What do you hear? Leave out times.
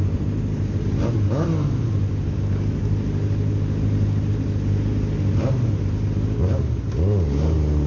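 Sport motorcycle engine running in slow traffic.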